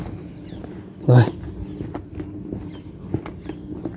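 One short spoken word about a second in. Otherwise faint, irregular light footsteps on brick paving.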